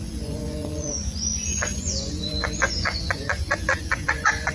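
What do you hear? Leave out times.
Wild birds chirping.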